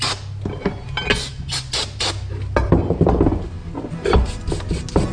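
A short hiss of aerosol brake cleaner, then a hand tool scraping loosened paint off cast metal reloading-press parts in a plastic tub, with repeated scrapes and clinks of the parts.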